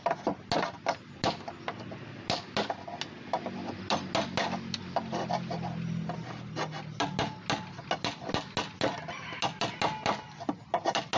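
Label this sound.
chisel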